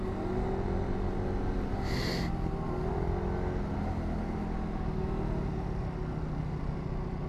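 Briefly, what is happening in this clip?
GY6 scooter's single-cylinder four-stroke engine running under way, with wind noise on the microphone at road speed.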